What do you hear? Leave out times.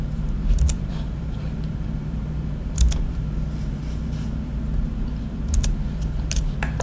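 Scattered sharp clicks from a computer keyboard and mouse.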